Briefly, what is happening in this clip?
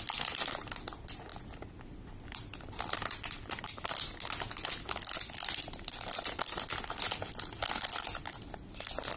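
Plastic wrapper of a packet of coffee biscuits crinkling and crackling as it is handled and squeezed in the hands, in stretches broken by a few short pauses.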